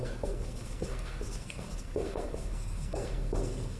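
Marker pen writing on a whiteboard: a series of short, irregular strokes as letters and symbols are drawn.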